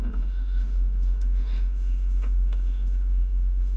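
Steady low rumble of a tour boat under way, with children's distant shouts and a short high falling squeal about one and a half seconds in.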